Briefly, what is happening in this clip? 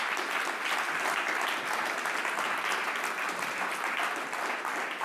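Audience applauding.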